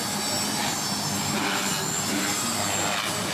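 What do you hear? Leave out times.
Align T-Rex 450 electric RC helicopter in flight.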